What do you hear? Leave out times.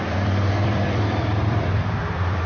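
A passing road vehicle.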